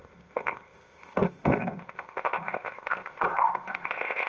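Hard plastic donut-shaped toy capsule being twisted and snapped open, with a few sharp clicks and knocks, then a foil wrapper crinkling from about halfway on.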